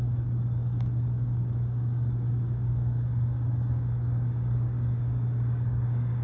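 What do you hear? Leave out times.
A steady low hum, unchanging throughout, with a faint high whine above it and a couple of faint clicks.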